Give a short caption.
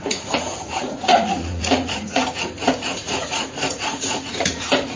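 Metal ladle stirring thick sarson da saag in a stainless-steel pot, scraping and clinking against the pot in quick, irregular strokes. After a short break, two louder metal clanks, as a steel plate lid is set on the pot.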